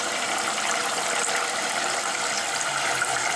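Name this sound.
frying oil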